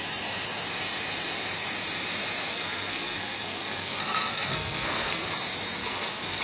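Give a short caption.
Radio-controlled hydraulic excavator models running: a steady whir of pump and motors with a thin high whine, and a few short clatters as the bucket works the gravel.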